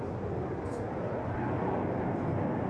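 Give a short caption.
Jet noise from a Lockheed Martin F-35A Lightning II's single Pratt & Whitney F135 afterburning turbofan in display flight.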